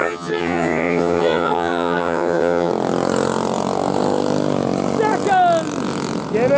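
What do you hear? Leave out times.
Small racing engines revving up and easing off again and again as the racers pass and slow after the finish, over a steady engine drone.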